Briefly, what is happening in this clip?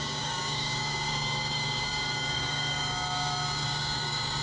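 Electric test motor driven by a Danfoss VLT HVAC variable-frequency drive, running with a steady low hum and several high whining tones from the drive's switching.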